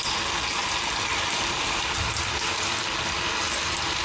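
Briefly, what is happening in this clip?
Batter for an encytus, a Roman fritter, sizzling steadily with a fine crackle as it trickles from a funnel into hot oil in a frying pan.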